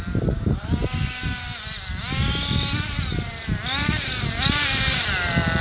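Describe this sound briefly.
Motor of a CEN Fun Factor ST radio-controlled truck, its whine rising and falling in pitch as the truck accelerates and slows, over a rough low rumble.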